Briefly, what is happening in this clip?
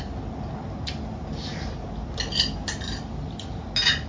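A metal spoon scraping and clinking against a ceramic bowl while eating, in about a dozen short, irregular strokes over a steady low hum.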